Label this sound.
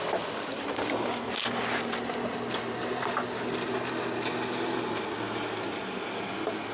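motor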